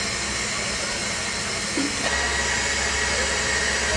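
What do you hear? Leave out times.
Steam hissing steadily from a standing Bavarian Pt 2/3 steam tank locomotive.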